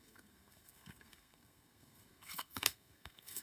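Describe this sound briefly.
Foil trading-card packet crinkling briefly as it is opened.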